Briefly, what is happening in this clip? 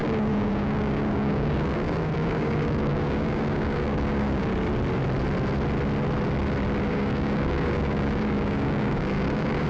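Syma X5 toy quadcopter's small brushed motors and propellers running loudly, a steady whine whose pitch wavers up and down with the throttle.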